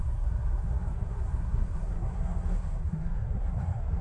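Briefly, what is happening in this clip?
TTC Line 1 subway train running, heard from inside the car: a steady heavy low rumble of wheels on rail with an even hiss above it.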